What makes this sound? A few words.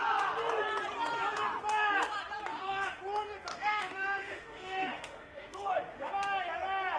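shouting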